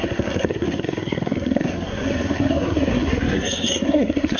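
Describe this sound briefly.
Enduro motorcycle engine pulling along a rough dirt trail, its revs rising and falling with the throttle.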